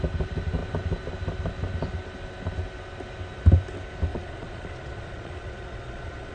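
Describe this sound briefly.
Irregular keystrokes on a computer keyboard, typed in short clusters with pauses between, over a steady faint electrical hum.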